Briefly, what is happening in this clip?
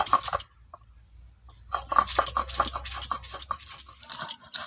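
Stone roller rubbed back and forth on a stone grinding slab (shil-nora), crushing dry-roasted whole spices with dried red chillies into powder.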